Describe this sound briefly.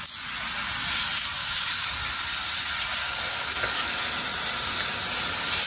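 Steady hiss of food sizzling at a street-food stall.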